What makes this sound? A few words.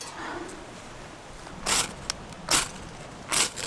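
clinks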